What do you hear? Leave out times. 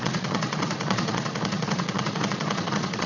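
Speed bag being punched in a steady, rapid rhythm, the bag drumming against its wooden rebound platform.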